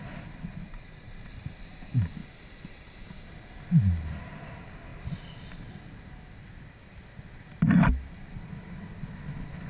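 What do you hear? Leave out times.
Wind rushing over a helmet-mounted camera's microphone during a rope jump.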